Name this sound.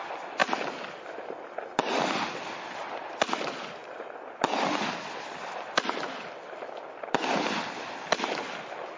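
fireworks cake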